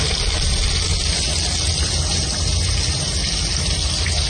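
Tap water running steadily in a stream, pouring onto a cat's wet fur.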